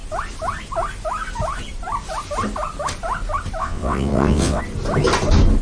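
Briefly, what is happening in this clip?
Guinea pigs wheeking ("puipui"), a long unbroken run of rapid short squeaks, begging for vegetables as the fridge is opened.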